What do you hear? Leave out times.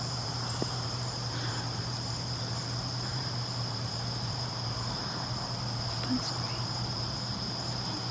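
Crickets and other insects chirring steadily in one even high note.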